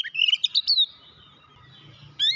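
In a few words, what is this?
magpie-robin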